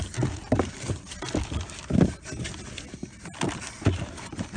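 Cardboard parts box being handled: irregular knocks and rustling, with one louder thump about two seconds in.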